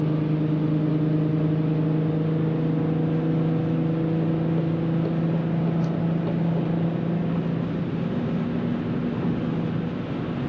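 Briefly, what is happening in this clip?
Nissan 370Z's 3.7-litre V6 through a full Tomei titanium exhaust, heard from inside the cabin, running steadily at motorway speed under load.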